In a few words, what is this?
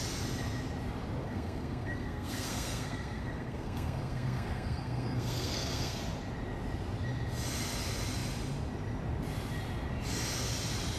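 breathing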